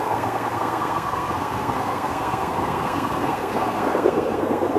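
Motorcycle engine running steadily while the bike rides along the road, heard from the rider's seat, getting a little louder near the end.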